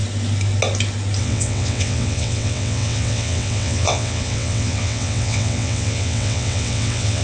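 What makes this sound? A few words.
frying food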